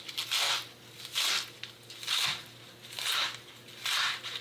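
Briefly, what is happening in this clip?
Kitchen knife slicing through leaf lettuce on a cutting board.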